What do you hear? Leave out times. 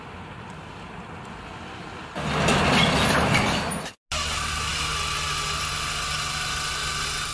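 Scale RC Liebherr 576 wheel loader running.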